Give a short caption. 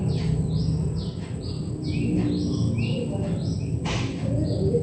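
Birds chirping over and over in short, falling chirps, over a steady low background rumble and a thin high whine.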